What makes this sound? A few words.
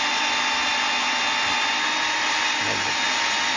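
cordless drill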